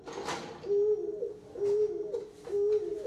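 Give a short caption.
A pigeon cooing.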